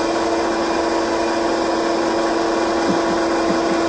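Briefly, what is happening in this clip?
Vacuum cleaner motor powering a vacuum seeder, running at a steady pitch.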